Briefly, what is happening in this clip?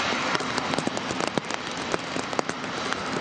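Heavy rain pattering, a dense run of raindrop clicks, with the whine of an Airbus A350-1000's Rolls-Royce Trent XWB engines at taxi power.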